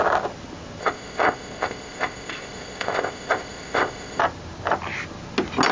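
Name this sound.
handling noise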